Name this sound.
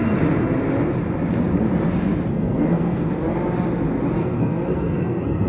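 motorcycle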